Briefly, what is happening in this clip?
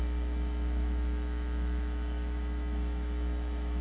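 Steady low electrical hum.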